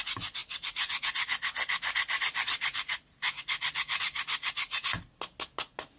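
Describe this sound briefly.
A stick of pink chalk scraped rapidly back and forth on a fine metal mesh grater, grinding it into powder.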